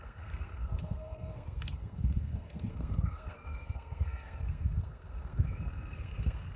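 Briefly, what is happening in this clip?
Gusty low rumble of wind buffeting the microphone, mixed with the road noise of a bicycle riding along a paved path.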